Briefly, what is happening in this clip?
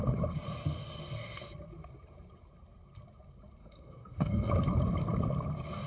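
A scuba diver breathing through a regulator underwater.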